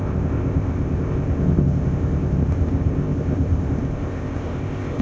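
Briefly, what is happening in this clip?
Steady road and engine noise inside a car cabin cruising at highway speed: an even, low rumble of tyres and engine.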